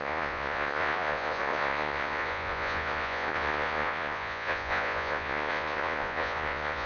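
A large building fire burning: a steady rushing noise with frequent sharp cracks and pops scattered through it.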